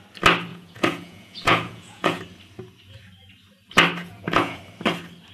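Chef's knife chopping peppadew peppers on a wooden cutting board: sharp knocks of the blade on the board, about one every half second, four strokes, a pause of a second and a half, then four more.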